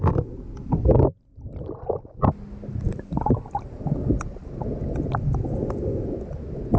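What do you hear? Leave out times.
Muffled underwater sound picked up by a GoPro in its waterproof housing: low rumbling and sloshing of water, broken by many irregular clicks and knocks.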